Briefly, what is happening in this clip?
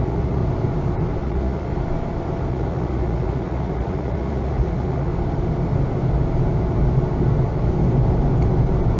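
2020 Honda Fit's 1.5-litre four-cylinder engine and road noise while driving.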